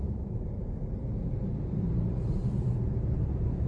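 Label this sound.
car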